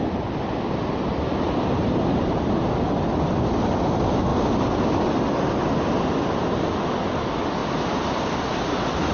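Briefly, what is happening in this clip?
Ocean surf breaking on the beach and washing up the sand: a steady rushing that swells and eases as the waves come in.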